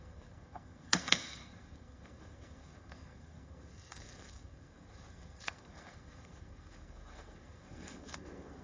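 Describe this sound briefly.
Hands working the pick-and-pluck foam insert of a small hard plastic case, with soft rustling and the scuff of foam cubes being pulled and pressed.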